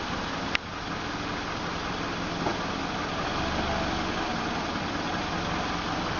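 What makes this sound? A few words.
car engine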